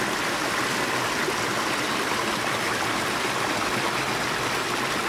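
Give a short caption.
A stream running, a steady rush of flowing water.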